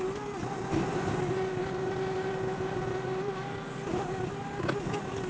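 Mini skid steer running steadily at a constant pitch, a pitched hum over engine noise, while its grapple carries a log; a few faint knocks near the end.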